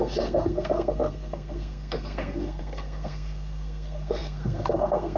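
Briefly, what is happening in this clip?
A sheet of paper being folded by hand.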